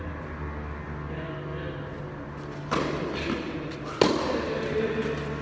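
Tennis ball struck by racquets and bouncing on the clay during a rally: three sharp knocks in the second half, about a second and a half apart, the last two loudest. A steady low hum runs underneath.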